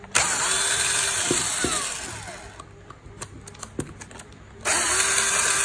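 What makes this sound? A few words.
electric screwdriver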